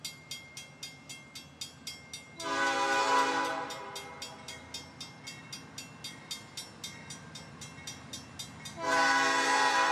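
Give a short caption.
Nathan P5 five-chime air horn on a Norfolk Southern GE Dash 9-40CW sounding the grade-crossing signal: long, long, short, long.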